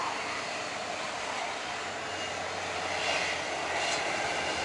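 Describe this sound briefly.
Class 43 HST power car with a Paxman Valenta V12 diesel engine, running under power and drawing closer, its engine and turbocharger noise building.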